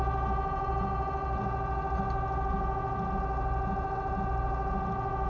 Sound effects > Other
TOYMech-Blue Snowball Microphone, CU Top, Humming Note Nicholas Judy TDC
A humming top note.